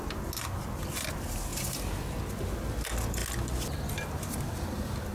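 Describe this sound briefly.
Plastic electrical plugs being worked off diesel injectors with needle-nose pliers: a few faint, scattered clicks and snaps.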